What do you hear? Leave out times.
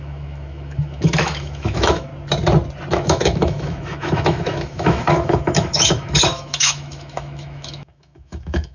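Kitchen tongs clacking and knocking against a glass jar as blocks of tofu are dropped in, a long run of irregular clicks and knocks.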